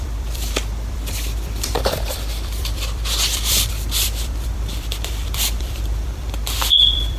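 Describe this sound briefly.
Rolled paper tubes being handled: faint paper rustling and crinkling with scattered light taps and scuffs.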